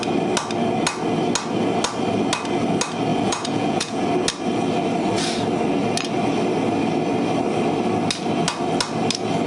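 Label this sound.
hammer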